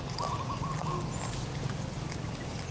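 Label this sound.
animal calls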